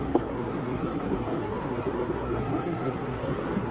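Steady mechanical hum of room cooling in a small room, with a few faint marker strokes on a whiteboard near the start.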